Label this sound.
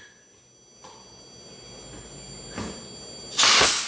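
nail gun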